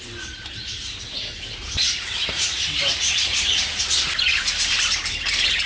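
A flock of caged budgerigars chattering, a dense stream of quick high chirps that grows louder about two seconds in.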